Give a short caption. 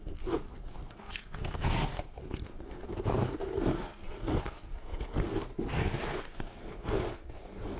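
Close-miked biting and chewing of a brittle white block: a dense, continuous run of sharp crunches.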